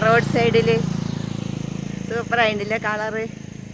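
A person's voice speaking in two short stretches over the low hum of a motor vehicle's engine, which fades out about halfway through. A faint steady high-pitched tone runs underneath.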